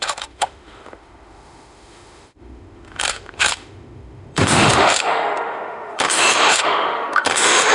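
Uberti 1873 carbine in .44-40, a Winchester 1873 replica, firing black powder cartridges: three loud shots about a second and a half apart in the second half, each with a long trailing echo. Before them come light metallic clicks and two sharp clicks around three seconds in as the lever action is worked.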